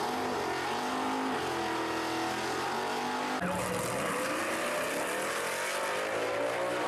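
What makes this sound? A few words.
race car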